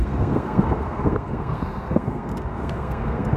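Wind rushing over a moving convertible with its top down, buffeting the microphone in an uneven low rumble.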